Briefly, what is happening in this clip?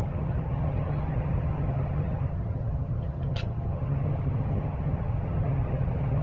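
Steady low rumble of a KTX high-speed train running, heard inside the passenger car.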